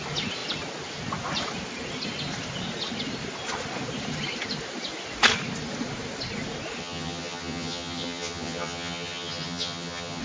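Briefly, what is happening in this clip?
Shallow stream water running and splashing as someone wades and works with their hands in it, with scattered small taps and one sharp knock.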